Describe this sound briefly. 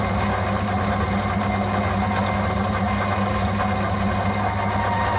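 Myford Super 7 metal lathe running steadily as it turns a steel bar, a constant motor and drive hum with no change in speed.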